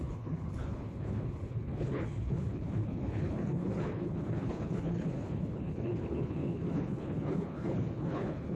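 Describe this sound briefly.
London Underground Northern line Tube train (1995 stock) running through a tunnel, heard from inside the carriage: a loud, steady rumble of wheels on rail with scattered clicks and rattles.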